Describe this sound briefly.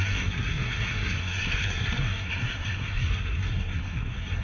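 Wind buffeting a hood-mounted camera's microphone over the rumble of a C6 Corvette's V8 and its tyres on the road.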